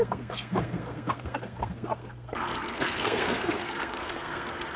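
Water splashing and sloshing as a dog thrashes at the edge of a swimming pool, in short irregular splashes. About two and a half seconds in it changes abruptly to a steady rushing hiss of water as a dog swims in a river.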